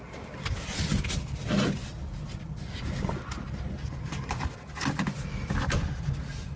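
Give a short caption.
A car seatbelt being handled: the webbing rubbing and sliding in several short swells, with a few sharp clicks from the belt hardware.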